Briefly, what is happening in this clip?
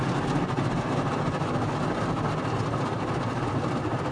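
Side brush of a WashTec SoftLine 2 tunnel car wash spinning and scrubbing along the car's side and window with water spray, heard from inside the cabin.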